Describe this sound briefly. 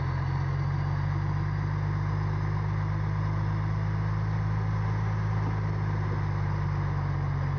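Large diesel engine of heavy road-building machinery running steadily.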